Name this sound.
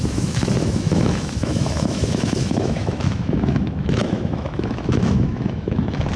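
fireworks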